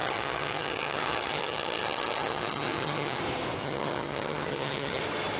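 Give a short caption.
The twin GE90-115B turbofan engines of a Boeing 777-300ER airliner on landing approach, passing low overhead: steady jet engine noise with a whine of several tones that slowly fall in pitch as the plane goes by and moves away toward the runway.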